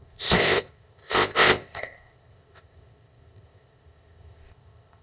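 Cordless drill driving a screw in two short runs about a second apart, with a brief third spurt just after.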